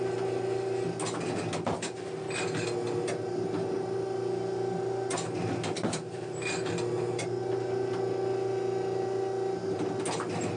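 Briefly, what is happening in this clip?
Automatic clay-target trap machine cycling inside a trap house, over a steady hum.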